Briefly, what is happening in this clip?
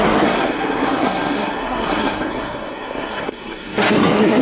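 Artillery shells exploding.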